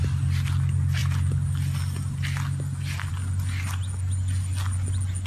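Footsteps walking through long grass, several steps at an uneven pace, over a steady low rumble.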